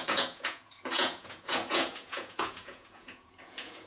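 Steel adjustable wrench clicking and clacking against a washing machine's transit bolt and the plastic around it as the jaws are repositioned, struggling to seat on the bolt head. It is a string of irregular sharp clicks that thins out near the end.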